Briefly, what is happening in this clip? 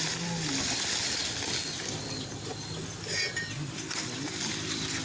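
Grass and leafy undergrowth rustling, with scattered snaps and crackles, as someone pushes into the vegetation and searches through it by hand.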